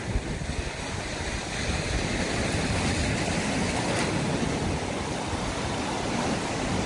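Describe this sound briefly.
Wind buffeting the microphone over Baltic Sea waves washing against the rocks below a pier.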